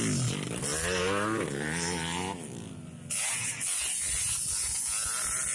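Motocross bikes revving hard through a dirt corner, the engine pitch rising and falling with the throttle. About three seconds in, a loud hissing rush begins as a spinning rear wheel throws up dirt.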